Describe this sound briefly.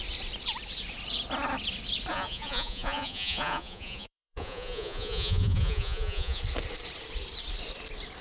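Ducks and ducklings calling as they feed: a stream of short, high peeps with some lower quacks mixed in.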